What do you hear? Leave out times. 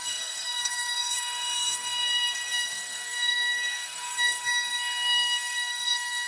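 Router mounted in a router table running with a steady high-pitched whine while its chamfering bit cuts the edges of a hardwood cutting board fed past it.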